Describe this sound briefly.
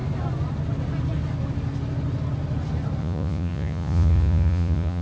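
Busy street-market ambience: a steady low engine hum under background voices.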